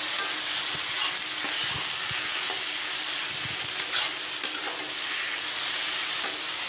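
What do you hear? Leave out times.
Spiced potato and pea filling frying in oil in a metal kadai, sizzling steadily while a steel spatula stirs and scrapes through it.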